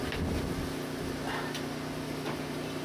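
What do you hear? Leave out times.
Steady low background hum with a few faint, scattered clicks.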